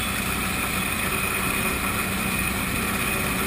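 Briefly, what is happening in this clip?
A sailboat under way under engine, its motor running with a steady low drone mixed with the rush of wind and water.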